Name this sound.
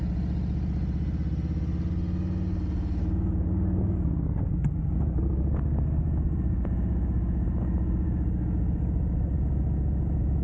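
motorcycle engine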